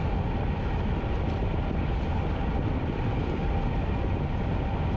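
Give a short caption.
Steady rushing wind on a GoPro microphone from a bicycle ridden at racing speed, with a steady hum underneath.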